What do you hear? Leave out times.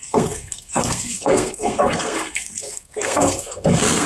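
Thick, wet batter of grated turnip and rice flour being stirred and folded in a pan, in irregular strokes.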